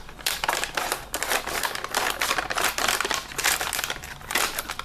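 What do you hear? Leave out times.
Foil-lined plastic snack bag of crispy seaweed crinkling and crackling in bursts as it is handled and cut open with scissors.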